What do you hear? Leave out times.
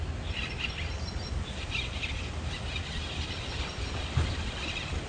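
Outdoor riverside ambience: a steady low rumble.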